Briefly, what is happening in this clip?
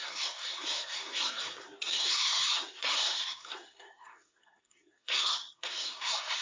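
A steel ladle stirring thick curry gravy in a steel kadhai, scraping and clinking against the pan.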